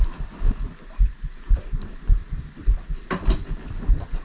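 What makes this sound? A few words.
wind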